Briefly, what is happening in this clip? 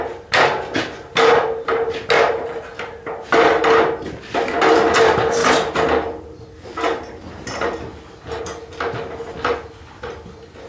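Aluminium ladder clattering and knocking as it is handled, stood against a steel beam and climbed, with a steady metallic ring under the knocks.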